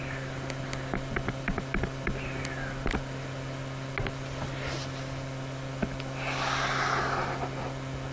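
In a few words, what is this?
mouse click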